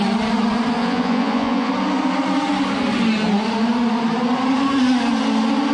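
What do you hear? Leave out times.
Several 1/5-scale gas RC race cars' small two-stroke engines buzzing together at high revs as they lap a dirt oval. Their pitch dips and rises as the cars lift for the turns and accelerate down the straights.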